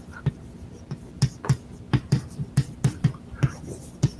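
Chalk tapping and scraping on a blackboard as a word is written: a string of faint, irregular clicks.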